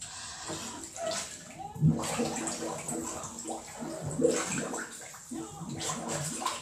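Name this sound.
water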